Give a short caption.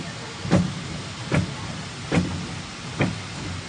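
Heidelberg MOVP sheetfed offset press turning over slowly for cylinder inspection.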